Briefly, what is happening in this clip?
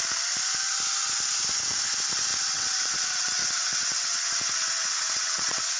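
Electric angle grinder fitted with a chainsaw bar-and-chain attachment, running at speed and cutting through a piece of wood. Its steady whine drops in pitch a few times as the chain bites into the wood under load, and climbs back as the load eases.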